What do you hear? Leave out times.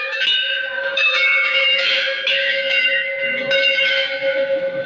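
Hanging brass temple bells struck over and over by many hands, with rapid, irregular clangs whose ringing overlaps into a continuous peal. A steady hum lies underneath.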